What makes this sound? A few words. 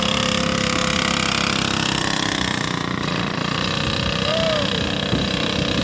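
kart engine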